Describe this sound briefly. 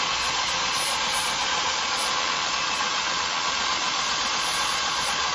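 Ford Fiesta ST's 1.6 EcoBoost engine being spun over on its starter motor with the spark plugs out and injectors unplugged, to build oil pressure before the first start.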